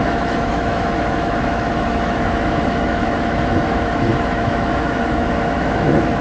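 Steady room hum and hiss with a faint steady tone, and two brief soft sounds, one about three and a half seconds in and one about five and a half seconds in.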